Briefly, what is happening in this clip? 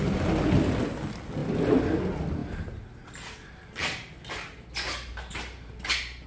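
Steady rain hissing.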